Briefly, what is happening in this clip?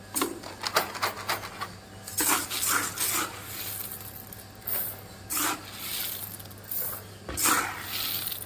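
Coffee roaster running on a batch of robusta: a steady motor hum.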